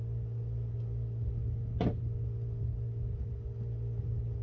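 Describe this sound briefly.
A steady machine hum runs throughout, with a few sharp clicks.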